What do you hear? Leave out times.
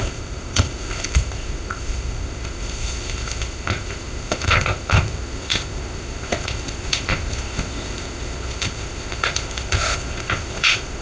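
Plastic calculator clicking and cracking under the metal pins of Asics track spikes as the wearer shifts weight on it: irregular sharp clicks and snaps, a few much louder than the rest, as the spikes dig into and mark the plastic casing and keys.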